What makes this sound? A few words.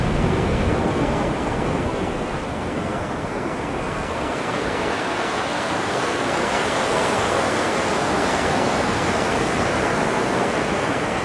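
ocean waves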